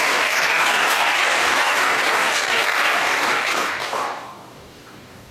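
Audience applauding, the clapping dying away about four seconds in.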